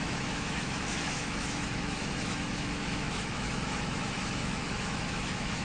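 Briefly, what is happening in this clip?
Heavy machinery engine running steadily at a constant speed, with an even hiss over it.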